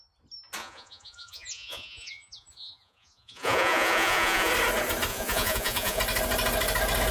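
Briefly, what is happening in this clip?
1954 Allis-Chalmers WD45's four-cylinder gasoline engine cranked by its starter on full choke. The first burst.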